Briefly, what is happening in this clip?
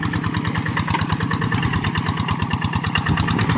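Kubota RD85 single-cylinder diesel engine on a two-wheel hand tractor running steadily.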